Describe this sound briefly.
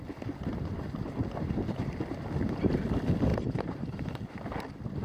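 Wind buffeting the microphone of a chest-mounted camera on a descending mountain bike, with tyres rolling over leaf litter and dirt and the bike knocking and rattling over bumps in the trail.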